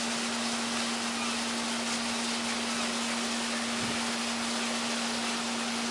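Boat engine running steadily under way, a one-note hum over an even rushing noise of engine and water, heard from aboard a lobster boat.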